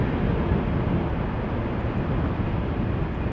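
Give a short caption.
Motor scooter engine running steadily at cruising speed, mixed with road and wind noise at the on-board microphone.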